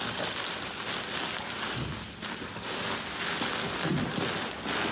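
Plastic wrapping and packing material rustling and crinkling as a heavy cylinder head is worked loose inside a cardboard box, with a brief louder sound about four seconds in.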